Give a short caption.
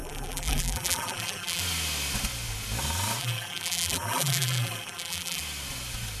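2013 Subaru XV Crosstrek's 2.0-litre boxer four-cylinder engine revved repeatedly from idle, heard at the exhaust tailpipe.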